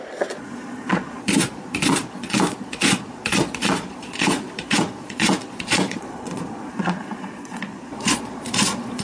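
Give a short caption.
Chef's knife chopping carrot and zucchini on a wooden cutting board.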